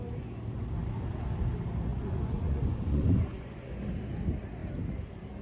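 Town street ambience: a low traffic rumble that swells briefly about halfway, with voices of passers-by and two short high chirps, the first about half a second in and the second near the end.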